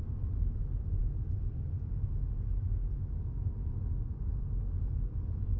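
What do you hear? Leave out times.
Steady low rumble of road and drivetrain noise heard inside the cabin of a 210-series Toyota Crown Athlete hybrid while driving.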